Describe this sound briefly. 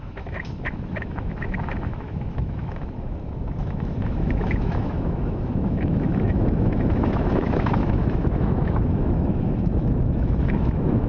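Downhill mountain bike descending a dirt trail: wind rushing over the bike-mounted camera's microphone and tyres rolling over packed dirt and loose stones, with sharp rattles and clicks from the bike.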